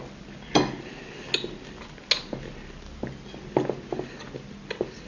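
Someone chewing crunchy toasted bread with the mouth close by, giving a few faint, scattered crunches and mouth clicks.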